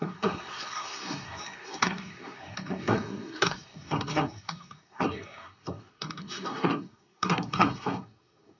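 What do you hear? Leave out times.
Wooden spatula stirring and scraping a thick crushed-grape and jaggery mixture in a nonstick frying pan, in short strokes with pauses.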